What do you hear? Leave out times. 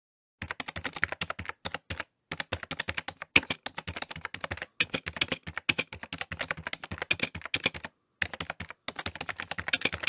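Keyboard typing: a few scattered key clicks.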